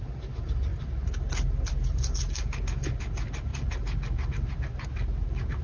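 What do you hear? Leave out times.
Guinea pig chewing romaine lettuce.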